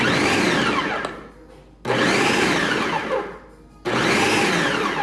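Ninja food processor chopping whole mushrooms in three pulses of about two seconds each, the motor's whine rising as it spins up and falling as it slows between pulses.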